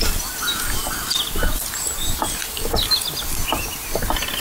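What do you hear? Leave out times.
Footsteps crunching on a path at an irregular walking pace, with small birds chirping faintly.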